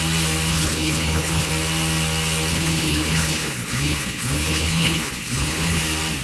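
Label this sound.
chainsaw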